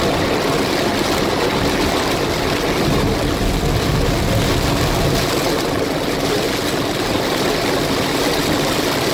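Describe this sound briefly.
Heavy rain hitting a moving car's windshield and roof, with tyres hissing on the flooded road, heard from inside the car. A steady, even rush of noise.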